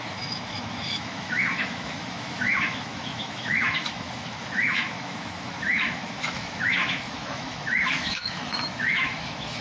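A bird calling over and over, a short chirp about once a second, with a few small metallic clicks as loose bicycle parts are handled.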